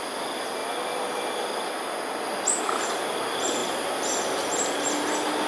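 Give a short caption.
Steady evening insect chorus over a background hum of outdoor noise.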